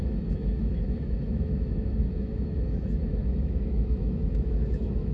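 Jet airliner heard from inside the cabin while it moves on the ground: a steady low rumble with a steady hum.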